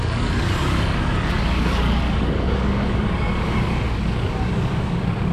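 Street traffic with motor vehicle engines running close by, a steady low hum: a car passes right beside the listener and a motorcycle sits just in front.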